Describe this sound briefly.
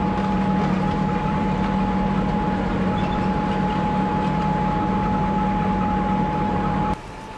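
John Deere 6130R tractor and trailed potato harvester at work, lifting soil and potatoes: loud, steady machinery noise with a low hum and a constant whine.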